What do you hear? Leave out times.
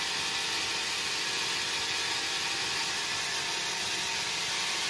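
Sawmill saw running under power and cutting lengthwise through a large log, a loud steady whine and rasp of blade in wood.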